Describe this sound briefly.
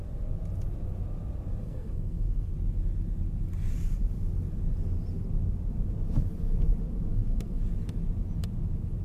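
Steady low rumble.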